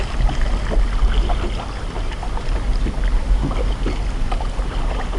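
Kayak paddle strokes with water splashing and lapping against the kayak's hull in short, irregular splashes, over a steady low wind rumble on the microphone.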